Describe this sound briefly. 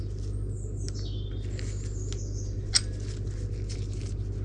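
A few light metallic clicks as an open-ended spanner is fitted to and turns the brake-hose nut on a Shimano MT200 hydraulic disc brake caliper.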